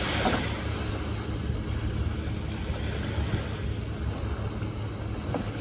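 Small surf washing steadily onto a sandy beach, with wind rumbling on the microphone.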